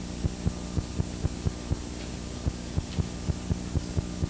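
Steady electrical hum with regular low thumps about four times a second, a constant interference in the recording's audio.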